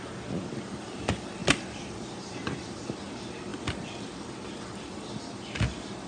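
Metal kitchen tongs clicking and tapping against a pot and a paper plate as boiled eggplants are lifted out of the water: a few sharp clicks, the sharpest about one and a half seconds in, and a softer knock near the end, over a faint steady hiss.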